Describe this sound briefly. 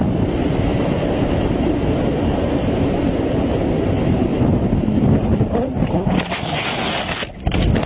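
Motorcycle at speed heard from a helmet-mounted camera: a loud, steady rush of wind and road noise.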